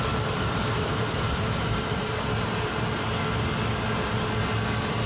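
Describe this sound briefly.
John Deere combine harvesting oats: the engine and threshing machinery run with a steady droning hum that fades slowly as the machine moves away.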